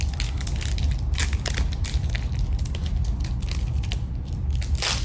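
Foil wrapper of a Pokémon TCG booster pack being torn and peeled open by hand, a steady run of crinkles and crackles with one louder rip near the end.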